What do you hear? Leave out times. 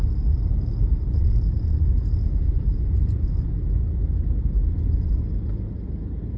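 Suzuki Wagon R Smile mild-hybrid kei car's 660 cc three-cylinder engine and road noise heard from inside the cabin while driving.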